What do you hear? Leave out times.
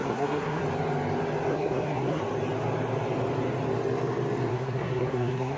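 Dirt-track street stock race cars racing around the oval, several engines running together in one steady, loud sound.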